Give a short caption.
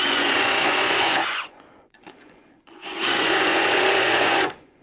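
Milwaukee M18 Surge hydraulic impact driver driving 3.5-inch deck screws into a wooden beam.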